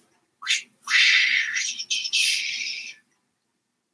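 Felt-tip marker squeaking and scratching on flip-chart paper while writing: a short rising stroke about a second in, then about two seconds of continuous writing broken by two brief pauses between strokes.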